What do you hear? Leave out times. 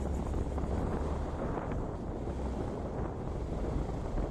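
Motorcycle running along a road with wind rushing over the microphone.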